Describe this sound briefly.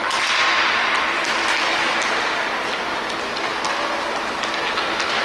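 Ice hockey play on the rink: a steady rasp of skate blades scraping the ice, with scattered sharp clacks of sticks and puck.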